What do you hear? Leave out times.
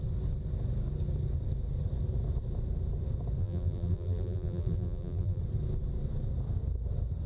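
Side-by-side UTV running along a dirt trail: a steady engine drone under a heavy, deep rumble.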